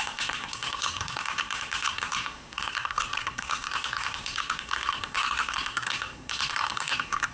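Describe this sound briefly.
Fast continuous typing on a Matrix Noah keyboard with Swagkeys Luminous switches, an aluminium plate and PBT keycaps.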